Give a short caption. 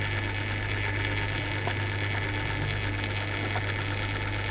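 Small motor in a rotating LED display base humming steadily as it turns the crystal cube, a low hum with a fainter high whine above it.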